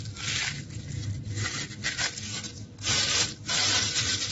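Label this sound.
plastic bag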